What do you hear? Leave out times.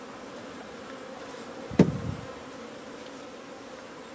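Honey bees buzzing steadily from an opened colony.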